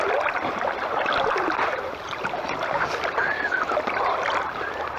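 Shallow creek water running over rocks, a faint steady rush with a few light clicks, picked up by a water-soaked microphone.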